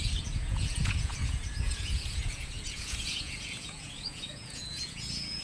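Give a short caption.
Outdoor ambience of faint, scattered bird chirps.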